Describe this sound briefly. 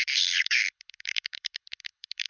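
Swiftlets twittering in a dense, fast high chatter.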